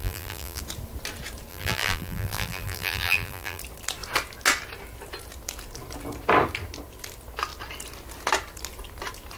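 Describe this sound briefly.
Scattered clinks and knocks of metal camp-stove and cookware parts being handled on a wooden deck.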